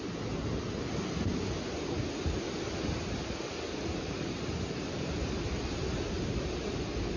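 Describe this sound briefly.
Hurricane-force eyewall wind gusting and buffeting the microphone with a fluttering low rumble, over a steady hiss of torrential rain and wind through trees.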